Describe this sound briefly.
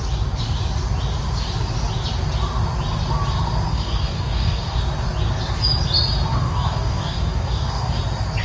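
Outdoor ambience of birds chirping.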